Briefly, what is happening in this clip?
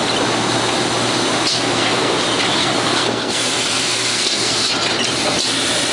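Steady factory machinery noise from a cookware coating line, with a continuous high metallic squeal over a mechanical hum.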